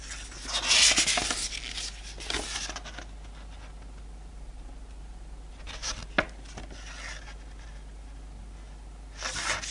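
Glossy paper pages of a CD booklet turned by hand: four rustling page flips, the first the loudest, with one sharp tap in the middle.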